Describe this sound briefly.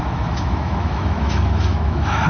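Steady city street traffic noise with scattered light clicks.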